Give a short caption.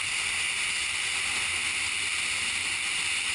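Loud, steady rush of freefall airflow buffeting a camera's microphone: a constant hiss with a low rumble beneath it.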